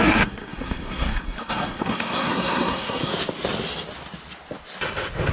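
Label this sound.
snow shovel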